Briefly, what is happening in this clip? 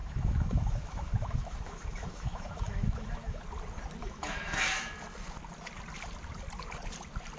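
Shallow stream running over rocks.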